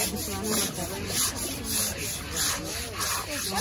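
A young elephant's wet hide being scrubbed at bath time, a steady rhythmic rubbing at about three strokes a second, with faint voices underneath.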